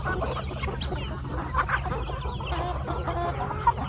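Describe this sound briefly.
A flock of chickens clucking and chattering without a break, with scattered sharp clicks over a steady low hum.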